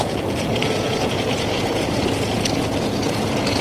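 Steady low background rumble with a faint motor hum, and a couple of soft ticks.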